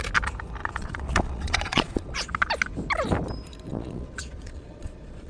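Metal hand tools clinking, rattling and scraping against the water pump bolts and housing of a GM LS-style engine: a quick string of sharp clicks and knocks, with a couple of short sliding scrapes.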